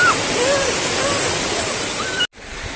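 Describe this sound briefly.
Steady rushing of a forest stream and small waterfall.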